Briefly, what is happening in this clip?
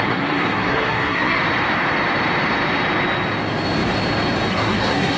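Boeing 747-400 jumbo jet taxiing on its four turbofan engines: a steady loud jet rumble with a thin high whine.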